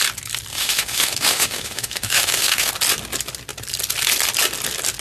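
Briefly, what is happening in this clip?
Foil trading-card pack wrappers being crinkled and torn open by hand in repeated bouts.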